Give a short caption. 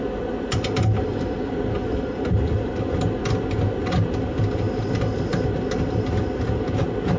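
Small screwdriver working screws out of a cassette deck's metal chassis: scattered light clicks and scrapes.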